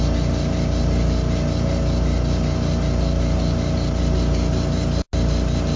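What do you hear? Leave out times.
Microdebrider blade running while it shaves down the inferior turbinate: a steady motor whir and hiss with a fast, even flutter.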